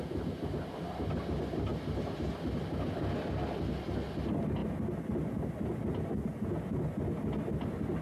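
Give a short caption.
Steam locomotive 740 074, an FS class 740 engine, on the move: a dense rumble with rapid clatter of wheels and running gear.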